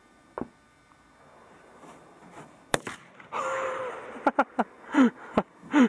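An AR-15 rifle shot cracks sharply about two and a half seconds in at a propane canister, followed by about a second of rushing noise and several more short sharp cracks. Two short falling-pitch calls come near the end.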